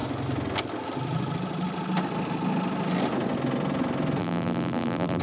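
Mercury outboard motor running steadily on a small boat; its note rises a little about a second in.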